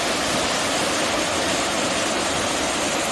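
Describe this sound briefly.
Water rushing over a waterfall and down rocky stream rapids: a loud, steady rush.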